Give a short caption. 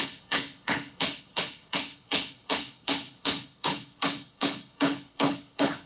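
Ball-peen hammer driving a glued wooden dowel into a drilled hole in a wooden table leg. There are a few light taps, a short pause.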